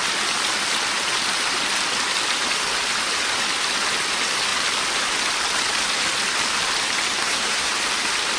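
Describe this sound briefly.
Small waterfall.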